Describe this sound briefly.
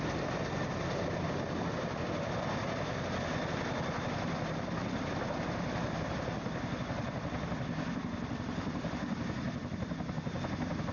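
Boeing CH-47 Chinook tandem-rotor helicopter hovering low with a slung shipping container, its rotors beating in a fast, steady chop over a thin high whine.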